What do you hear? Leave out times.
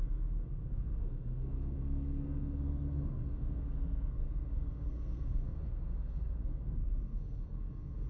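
Inside the cabin of a 2021 VW Passat 2.0 TDI 122 hp.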